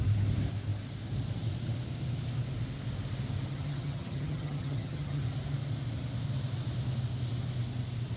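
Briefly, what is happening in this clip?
A fleet of jet skis running past in a procession: a steady low engine drone, with a few engine notes slowly rising and falling as individual craft pass.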